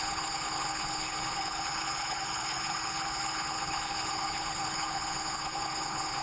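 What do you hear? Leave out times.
Align T-Rex 550E electric RC helicopter heard from its onboard camera: a steady whine from the motor and drivetrain over a rotor rumble.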